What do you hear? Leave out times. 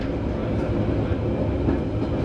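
Ex-London Underground tube carriage running along the track, heard from inside: a steady low rumble with occasional clicks and rattles from the wheels and body.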